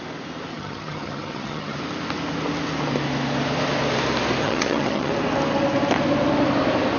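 Aston Martin DBX SUV driving slowly along a stony dirt track, its engine running steadily and growing louder as it approaches and passes close by. A couple of sharp clicks come from the tyres on the stones about four and a half and five and a half seconds in.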